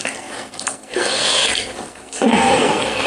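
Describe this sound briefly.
Close-miked biting and chewing of crispy-coated whole chicken, with crunching and the crackle of the meat being torn apart by hand.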